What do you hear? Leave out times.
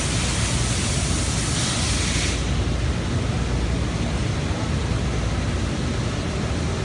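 Haas Multigrind CA five-axis CNC grinder running with flood coolant pouring over the grinding head: a steady noise of machine and falling coolant.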